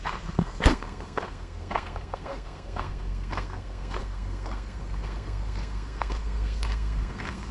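Footsteps on a dirt road, a series of short steps over a steady low rumble.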